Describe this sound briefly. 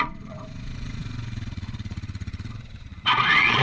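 Motorcycle engine running while riding a dirt track, its pitch rising and falling with the throttle, under wind and tyre noise.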